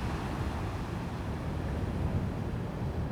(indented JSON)
{
  "title": "Hualien City, Taiwan - at the seaside",
  "date": "2016-12-14 16:05:00",
  "description": "Waves sound, at the seaside, Distance from the waves\nZoom H2n MS+XY +Spatial Audio",
  "latitude": "23.98",
  "longitude": "121.62",
  "altitude": "9",
  "timezone": "GMT+1"
}